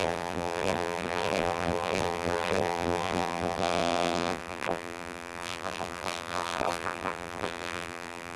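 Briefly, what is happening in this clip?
HP Photosmart 7520 all-in-one printer's paper-handling mechanism running.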